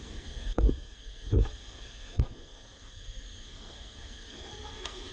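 Three sharp knocks close to the camera, evenly spaced a little under a second apart, over a steady faint high chirring like insects.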